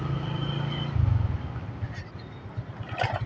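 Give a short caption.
Motorcycle engine running at low road speed with a steady low hum.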